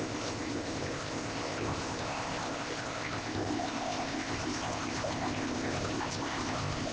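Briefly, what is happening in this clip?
Water trickling and running steadily in a sludge dewatering screw press.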